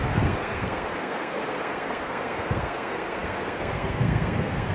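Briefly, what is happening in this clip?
A small mountain waterfall and rocky stream rushing steadily, with gusts of wind buffeting the microphone now and then.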